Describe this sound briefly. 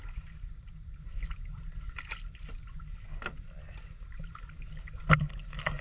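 A plastic bag of shells being handled, with sharp clicks and rustling.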